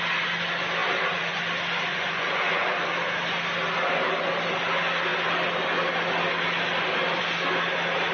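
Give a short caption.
500-bar high-pressure wet abrasive blasting jet of water and copper slag.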